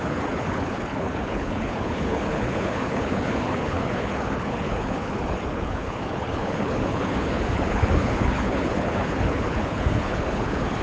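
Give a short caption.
Waves washing onto a freshwater lake beach in a steady surf, swelling a little louder now and then as larger waves come in.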